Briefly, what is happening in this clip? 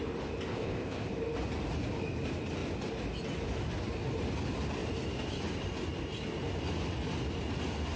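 New York subway train running on elevated steel track, a continuous rumble of wheels with clacking over rail joints.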